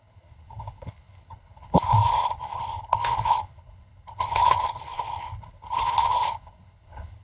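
Clockwork spring of a vintage wind-up walking corn toy being wound by its key: four turns, each a short whirring rasp of about half a second with pauses between, and the next turn starting at the end.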